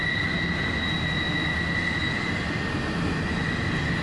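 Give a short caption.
Double-stack intermodal freight train rolling past, its cars rumbling and clattering steadily, with a long high-pitched wheel squeal that holds through most of the passage.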